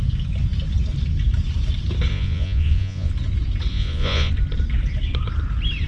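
Water trickling in a garden pond over a steady low rumble, with small scattered clicks, a louder rustle about three and a half seconds in and a short high chirp near the end.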